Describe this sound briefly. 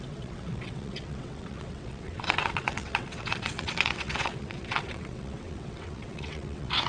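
Crunching and chewing of a pretzel-roll egg sandwich, close to the microphone.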